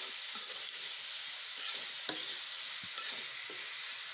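Cubed pumpkin with spices sizzling in a hot kadai while a spatula stirs it, scraping and knocking against the pan every so often.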